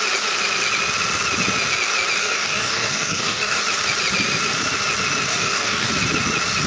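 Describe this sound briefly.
Electric motor and gear whine of an HPI radio-controlled crawler driving over grass: a steady high whine that wavers slightly in pitch.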